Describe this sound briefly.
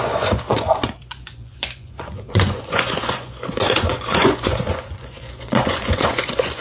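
Plastic wrap being crinkled and torn off a 2022 Score football card blaster box, and the cardboard box opened to get the packs out: irregular crinkling and rustling with a few sharp tearing sounds.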